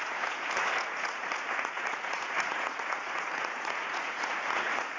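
Large audience applauding, many people clapping steadily.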